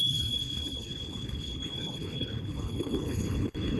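A freight train rolling past, with a low rumble and a thin, steady, high-pitched wheel squeal that is strongest at the start and grows fainter.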